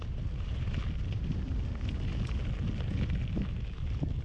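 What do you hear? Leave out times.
Strong wind buffeting the microphone of a rider on a mountain bike going into a headwind: a steady, loud, low rumble with no breaks.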